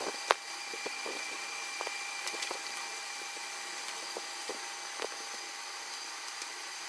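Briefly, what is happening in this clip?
Masking tape being picked up with a small blade and peeled off a freshly painted plastic motorcycle fairing, heard as scattered light ticks and a few short scratchy rustles over a steady mechanical hum.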